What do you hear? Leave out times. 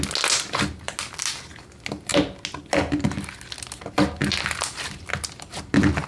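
Jelly slime with jelly cubes in it being stretched, folded and pressed by hand, giving clusters of sticky clicks and pops.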